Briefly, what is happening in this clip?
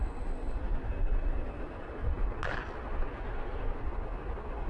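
Steady rumble and hiss of a Korean Air Airbus A220 on the move.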